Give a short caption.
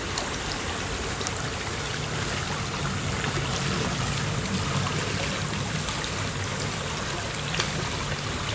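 Shallow brook flowing over a sandy, pebbly bed: a steady rush and trickle of running water.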